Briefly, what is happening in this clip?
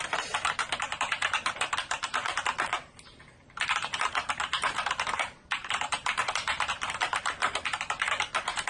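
Typing on a Corsair Vengeance K70 mechanical keyboard with tactile Cherry MX Brown switches: rapid runs of keystrokes, broken by a few short pauses.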